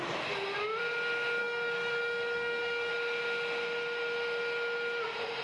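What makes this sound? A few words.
steam whistle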